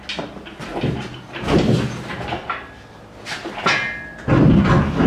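Several separate metal clunks and scrapes as a Ford Focus ST engine, hanging from an engine crane's chain, is worked loose and eased out of the engine bay. The longest and loudest scrape comes near the end.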